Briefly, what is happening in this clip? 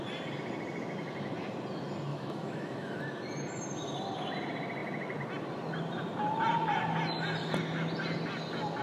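Many birds calling together in dense chatter, with honking calls standing out several times.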